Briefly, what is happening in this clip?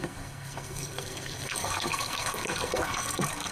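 Fuel poured from a plastic jerry can to flush a fouled Racor fuel filter bowl, trickling and dripping into a plastic cup below.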